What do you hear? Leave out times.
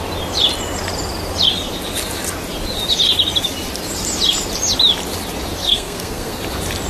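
Natural outdoor ambience: small birds chirping in short, falling calls scattered throughout, over a low, steady background hiss.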